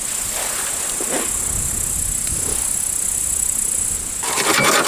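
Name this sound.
cat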